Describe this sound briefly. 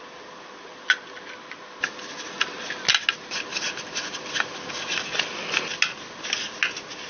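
A precision screwdriver and the plastic parts of a 1:24 scale model car being worked by hand: sharp plastic clicks and taps.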